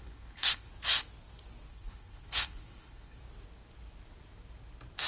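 Flex Seal liquid rubber aerosol can spraying in four short bursts: two close together about half a second in, one near the middle and one near the end.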